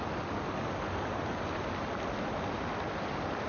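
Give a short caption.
Lake water fountains and aerator jets splashing: a steady, even rush of falling water.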